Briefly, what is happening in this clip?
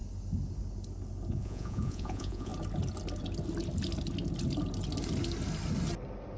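Kitchen tap running into a stainless steel sink while a bundle of pounded stringybark is rinsed and squeezed by hand under the stream, with scattered splashes and knocks.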